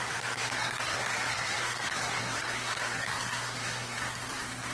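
Audience applauding in light, scattered claps that thin out about three and a half seconds in.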